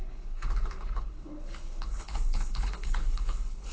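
Typing on a computer keyboard: an irregular run of keystroke clicks as a word is typed in, over a steady low hum.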